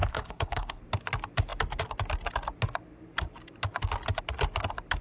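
Typing on a computer keyboard: rapid, irregular key clicks.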